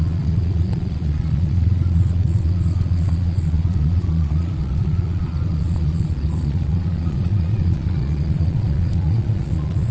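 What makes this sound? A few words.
outdoor ambience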